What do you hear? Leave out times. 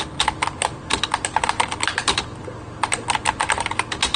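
Corsair K100 optical-mechanical keyboard with OPX switches and HyperX Pudding PBT keycaps being typed on: a fast, irregular run of key clicks.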